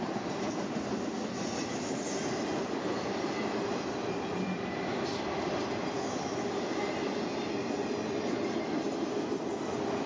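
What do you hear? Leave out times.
Freight train of autorack cars rolling past close by: a steady, loud rumble of steel wheels on the rails, with an occasional clack of wheels over rail joints.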